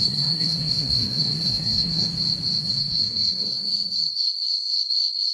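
Cricket trilling, a steady high-pitched trill pulsing several times a second, over a low hum that drops out about four seconds in.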